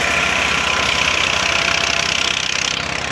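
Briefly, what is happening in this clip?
A tractor-driven wheat thresher running steadily: the tractor's engine turns the thresher through its shaft while the machine blows out straw and chaff, making one continuous loud mechanical noise.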